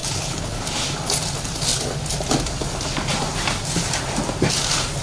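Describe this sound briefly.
Thin Bible pages being turned by hand: a scattered series of faint, light paper rustles and flicks, over a low steady room hum.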